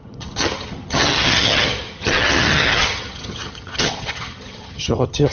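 Vinyl wrap film being sliced by the filament of a knifeless cutting tape as the thread is pulled up through it: two tearing, zipping strokes each under a second long, after a single click.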